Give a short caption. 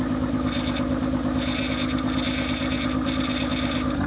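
2006 Honda Pilot's 3.5-litre V6 running loud and rough with a bad misfire, blowing through a very bad exhaust leak at the downpipe.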